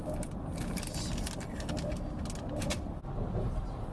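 Steady road and engine rumble inside a moving car's cabin, with a quick run of sharp clicks and rustles over the first three seconds.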